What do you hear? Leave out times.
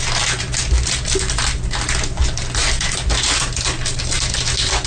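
Plastic trading card pack wrapper crinkling and tearing open in gloved hands, a dense, irregular crackle.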